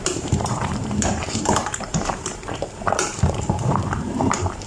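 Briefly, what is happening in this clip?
A long metal spoon stirring thick, slimy okra-ogbono soup in a stainless steel pot, with irregular clinks and scrapes of metal on the pot while the soup simmers.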